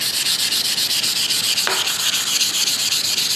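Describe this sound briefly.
Hand sanding a wooden speaker body with a sheet of sandpaper.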